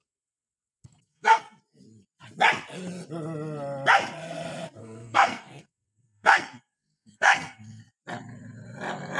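Dogs barking aggressively: about seven sharp barks, roughly one a second, with drawn-out growling between them, a long stretch about two and a half seconds in and another near the end.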